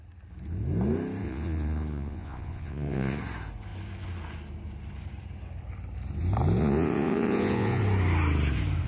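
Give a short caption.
Ram 1500 pickup's engine revving hard in two long rising and falling pulls as it tries a burnout on ice, its wheels spinning.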